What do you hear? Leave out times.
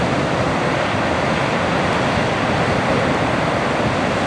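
Ocean surf: large waves breaking and washing up a sand beach, a steady, unbroken rush of water.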